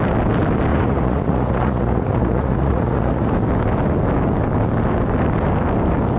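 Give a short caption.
Kawasaki Vulcan 900 V-twin motorcycle engine running steadily at an easy cruising pace, with wind rushing over the microphone.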